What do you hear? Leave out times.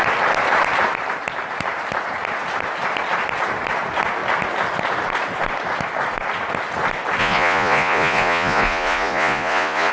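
Audience applauding.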